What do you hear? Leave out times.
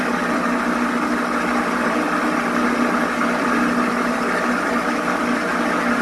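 Metal lathe running under power with its chuck spinning, a steady gear and motor hum, while a single-point tool chases the existing thread on a half-inch rod.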